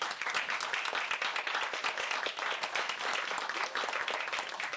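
Audience applauding, a dense run of hand claps that holds steady and fades near the end.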